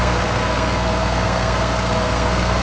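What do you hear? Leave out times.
Steady drone of the fishing boat's diesel engine running at constant speed, heard inside the engine room, with a steady whine over the low rumble.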